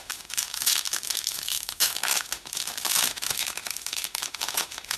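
Foil wrapper of a Panini Prizm football trading-card pack being torn open by hand: a quick run of crinkles and rips, loudest in the middle.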